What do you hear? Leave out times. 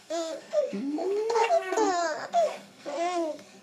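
Young baby laughing in a run of short bursts.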